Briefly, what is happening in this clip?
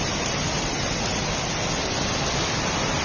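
Jump rope skipping.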